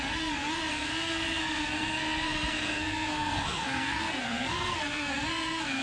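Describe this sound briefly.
FPV quadcopter's motors and propellers whining steadily, the pitch wobbling and dipping briefly up and down as the throttle changes through quick manoeuvres.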